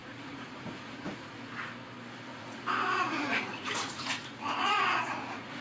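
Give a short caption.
Tabby cat meowing: three drawn-out meows.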